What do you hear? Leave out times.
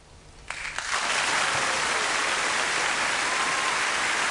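The orchestra's final chord fades out.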